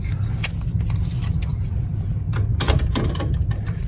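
Light plastic clicks and handling taps from a printhead being brought to the open carriage of a wide-format inkjet printer, a few sharper clicks about three seconds in, over a steady low hum.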